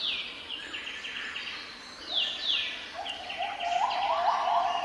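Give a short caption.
Pin-tailed whydah singing, phrase after phrase of quick high down-slurred chirps and buzzy trills.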